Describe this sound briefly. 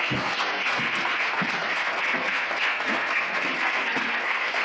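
Audience applauding: many hands clapping together. It starts suddenly, stays steady.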